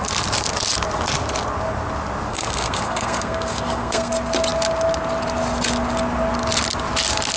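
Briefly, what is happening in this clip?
Cardboard box and its packaging being opened and handled by hand: irregular rustling, scraping and knocks.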